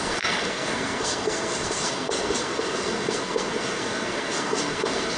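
Marker pen writing on a whiteboard: faint strokes with a handful of light, separate taps as the pen touches the board.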